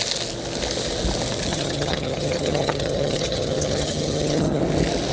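Ridgid WD19560 shop vacuum running steadily, its hose and wand sucking loose dirt out of the bottom of a post hole, with scattered clicks of grit going up the hose.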